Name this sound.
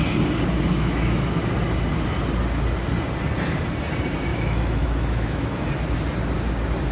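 subway train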